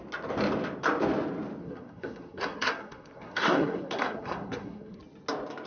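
Large metal gate being pushed and worked by hand, giving a series of about half a dozen clanks and rattles, the loudest about two-thirds of the way through.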